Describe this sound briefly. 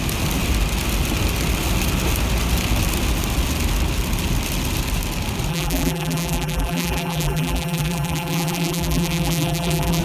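Dual-motor Tesla Model S P100D heard from inside the cabin: the electric drive whines, rising in pitch as the car accelerates, over a steady rumble of tyres on a wet track.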